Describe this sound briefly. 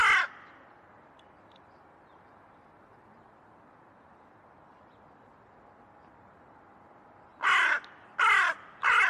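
A crow cawing.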